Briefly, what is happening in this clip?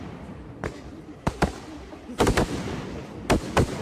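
Aerial firework shells bursting overhead: a series of sharp bangs, some landing in quick clusters, each trailing off into a fading rumble.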